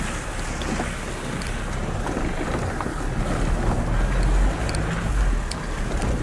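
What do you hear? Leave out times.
Wind buffeting the camera microphone, a steady low rumble with a hiss above it and a few faint clicks.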